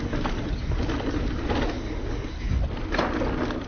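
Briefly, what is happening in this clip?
Specialized Stumpjumper Evo mountain bike rolling fast down a dirt trail: tyres running over dirt and the bike rattling over bumps, with a few sharper knocks.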